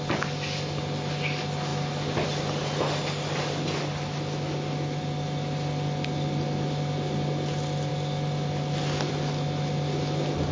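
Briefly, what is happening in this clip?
A steady low electrical or motor hum, the loudest sound, with short scrapes and light clicks of a straight razor shaving stubble close around a mustache.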